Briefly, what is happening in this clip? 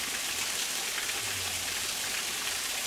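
Small waterfall pouring down a mossy rock face onto rocks.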